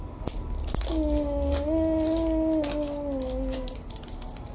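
Plastic surprise egg clicking open and its foil-wrapped toy crinkling, with a child humming one long note from about a second in until nearly the end.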